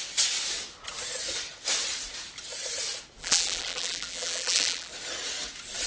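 Steel blade of a Craftsman Sidewinder 25-foot tape measure being drawn out of its case in a series of hand pulls, each a hissing slide of about a second, with short breaks between pulls.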